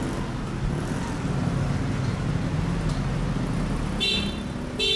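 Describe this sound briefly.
Busy street traffic: engines running and vehicles passing.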